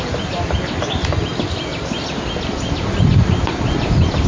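An animal's short high chirps repeat steadily, about three a second, over outdoor background noise. There is one sharp click about three and a half seconds in, and low rumbling bursts near the end.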